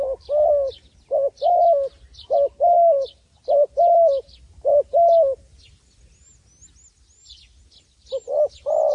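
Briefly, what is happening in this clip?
A dove cooing in runs of five or six low coos.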